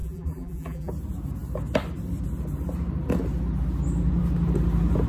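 Light clicks, taps and rustles of books being handled and wiped, with one sharper tap about one and a half seconds in. A low steady hum grows louder from a little past halfway.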